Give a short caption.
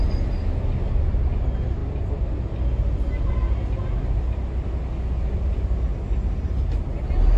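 Cabin noise of a Transmilenio BRT bus on the move: a steady low engine and road rumble.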